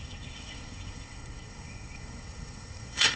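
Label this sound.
bow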